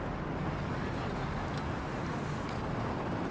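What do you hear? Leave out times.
Steady city traffic noise, with a few faint clicks.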